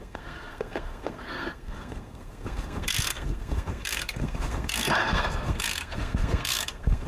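Ratchet clicking as a coil spring compressor's threaded rod is wound off to release the tension on a strut's coil spring. It comes in short bursts, one per stroke of the handle, about once a second from about three seconds in.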